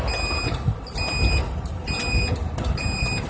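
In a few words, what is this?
bus turn signal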